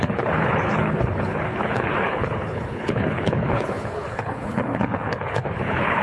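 Aerial firework shells bursting overhead, many sharp bangs at irregular intervals.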